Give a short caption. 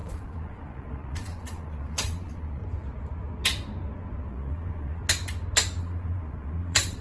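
About a dozen sharp metallic clicks and snaps at uneven intervals, some in close pairs, from tightening the cylinder head bolts on a Honda D16Y7 engine, over a steady low hum.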